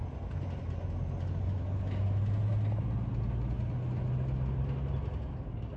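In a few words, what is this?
semi truck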